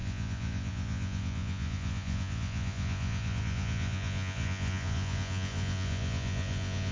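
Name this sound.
motorcycle engine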